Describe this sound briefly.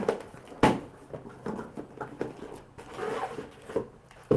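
Packing material rustling and crinkling in irregular bursts as a parcel is rummaged through and unpacked, with a few sharp knocks from items being handled.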